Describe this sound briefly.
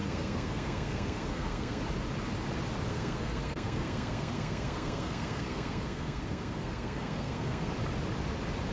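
Small forest waterfall cascading over boulders into a rocky pool: a steady, deep rush of water.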